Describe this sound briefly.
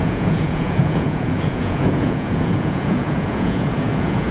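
A 'Moskva' 81-765 metro train running, heard from inside the passenger car: a steady rumble of wheels and running gear.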